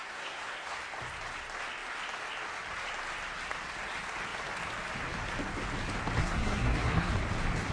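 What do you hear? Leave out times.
Audience applauding in a concert hall.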